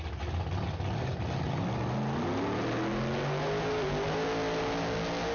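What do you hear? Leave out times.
The 1969 Camaro drag car's engine rumbles at low revs.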